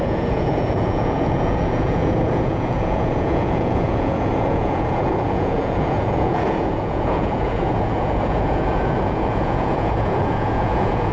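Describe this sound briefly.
JR 223-series electric train running along the line, heard from the driver's cab: a steady rumble of wheels on rail, with a faint high whine slowly rising in pitch and a couple of short knocks from the track.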